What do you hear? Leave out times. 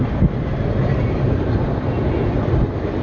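Indian Railways train running with a steady rumble and clickety-clack of wheels on rail.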